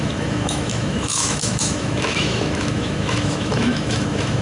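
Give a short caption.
A person chewing crispy battered fried shrimp, faint, with a few sharp crunches of the fried crust.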